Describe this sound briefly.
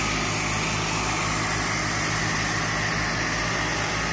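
Swaraj 744 tractor's three-cylinder diesel engine running steadily as the tractor drives.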